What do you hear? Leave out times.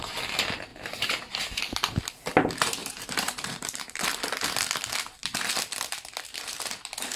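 Thin plastic parts bags crinkling and tearing as they are handled and ripped open by hand: a busy, near-continuous crackle full of small clicks.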